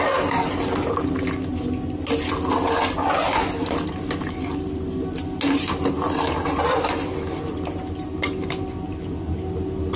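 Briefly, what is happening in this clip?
A metal spoon stirring a thick mutton and round-gourd (tinde) curry in an aluminium pressure cooker, scraping and knocking against the pot.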